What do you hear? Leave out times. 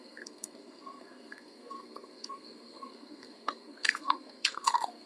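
Close-up chewing of dried smoked beef: irregular small crunches and mouth clicks.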